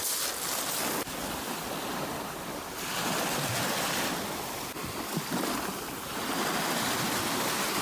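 A few crunching footsteps on a shell-covered beach, then small waves washing up onto the sand. The wash swells twice and falls back.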